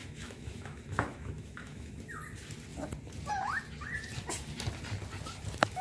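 F1 cockapoo puppies playing, giving several short, high yips and whines, with sharp taps and clicks near the end.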